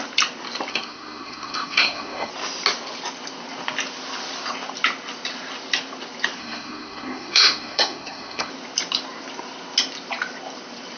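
Eating sounds: chewing, with a scatter of short, sharp clicks of a fork and spoon against a plate, the loudest about seven seconds in.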